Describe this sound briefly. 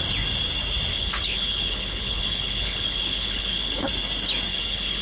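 Steady, high-pitched drone of insects with fast trills above it and a few short bird chirps.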